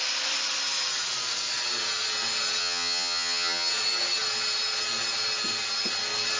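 Angle grinder running steadily at full speed, its disc grinding a chamfer into the corner of a wooden board.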